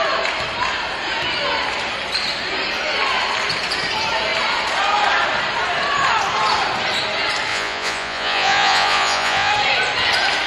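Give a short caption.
A basketball being dribbled on a hardwood gym floor, over steady crowd voices echoing in the gym.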